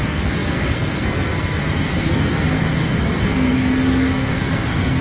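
Steady cabin noise inside a Boeing 787 airliner descending on approach: a low, even rumble of engines and airflow. A low steady hum joins about one and a half seconds in, and a second, slightly higher one about three seconds in.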